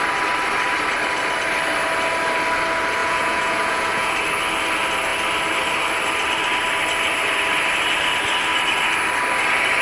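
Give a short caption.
1970 Waken-Maro 8-A engine lathe running with its spindle turning: a steady mechanical hum with a few faint steady tones.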